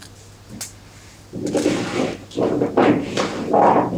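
Aluminium foil crinkling and rustling under a hand as mushroom caps are set down on it: two sharp taps first, then several crackly bursts over the second half, the loudest just before the end.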